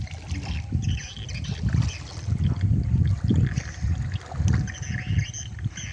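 Water trickling and splashing as a fishing longline is pulled hand over hand out of a river into a small wooden boat, over irregular low rumbles.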